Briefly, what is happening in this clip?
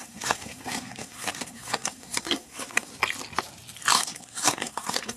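Close-up eating sounds of a black tiger shrimp: biting and chewing the shrimp meat, with steady small crackles as the shell is pulled apart by gloved fingers, and a few louder sharp snaps along the way.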